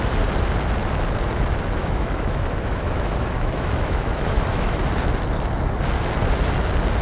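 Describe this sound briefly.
Model airplane's motor and propeller running at a steady high whine during takeoff and climb.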